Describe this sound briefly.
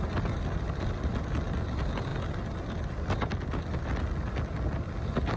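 Steady low rumble of road and wind noise inside the cab of a moving Freightliner Cascadia semi truck.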